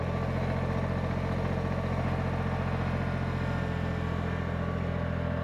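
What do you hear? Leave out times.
Kubota BX23S subcompact tractor's three-cylinder diesel engine idling steadily, its note shifting abruptly a few times.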